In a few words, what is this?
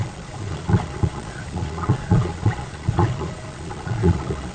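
water lapping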